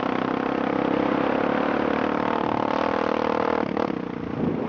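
Motorcycle engine running steadily while riding, with its note falling off after a sharp click near the end.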